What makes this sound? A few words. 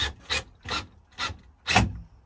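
cordless drill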